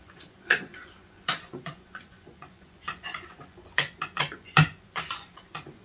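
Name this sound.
cutlery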